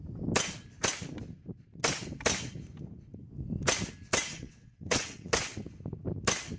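GSG MP40 9mm blowback semi-automatic pistol firing nine shots in quick succession, mostly in pairs about half a second apart, with wind buffeting the microphone throughout.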